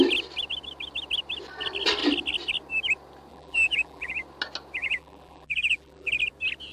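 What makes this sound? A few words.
bird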